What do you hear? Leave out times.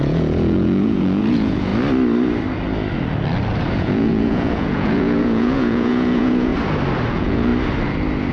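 Dirt bike engine on a motocross track, close up from the rider's own camera, revving up and falling back over and over as the bike accelerates and backs off through the track.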